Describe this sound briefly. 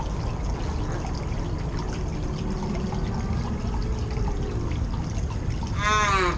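Small rock waterfall trickling steadily into a garden pond.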